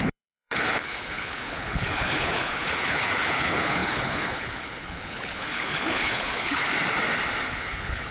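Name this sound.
ocean waves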